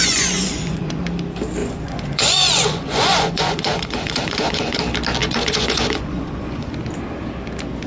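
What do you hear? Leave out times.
Corded electric drill driving screws through a metal faceplate into a wooden log blank, running in several short bursts, its motor pitch rising and falling as it speeds up and slows down, with a run of short ticks between bursts.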